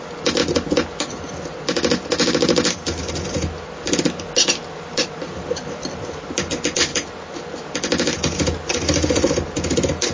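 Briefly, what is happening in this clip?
Chef's knife mincing garlic cloves on a plastic cutting board.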